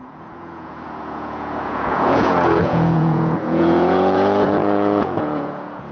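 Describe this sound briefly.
Corvette C8 E-Ray's 6.2-litre V8 through a Valvetronic Designs titanium exhaust, heard from outside.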